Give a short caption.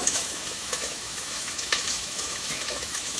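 Bacon frying in a stainless steel stockpot as its fat renders out: a faint sizzle with scattered light clicks of a utensil stirring it.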